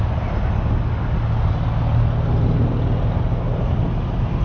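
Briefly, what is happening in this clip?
Steady highway traffic and road noise heard from a moving vehicle, with a low engine rumble.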